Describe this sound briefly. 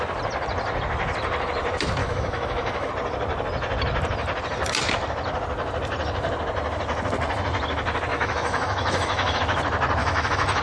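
Narrow-gauge steam locomotive Dolgoch, a small 0-4-0 well tank, running with its train of carriages, the sound steadily growing louder as it approaches.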